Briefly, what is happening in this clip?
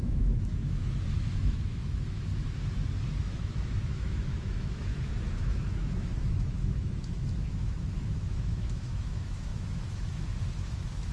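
Thunderstorm: steady rain with a continuous low rumble of thunder.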